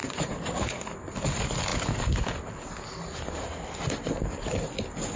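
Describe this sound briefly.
Cardboard shipping box and product packaging being handled: scattered rustles, taps and knocks.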